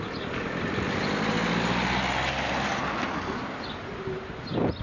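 A motor vehicle drives past on the street, its engine and tyre noise swelling to a peak about two seconds in and fading away. A brief thump comes near the end.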